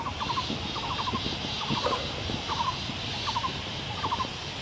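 An animal calling: short, rapid rattling calls, each a quick run of four or five notes, repeated about every half second over a steady high hiss.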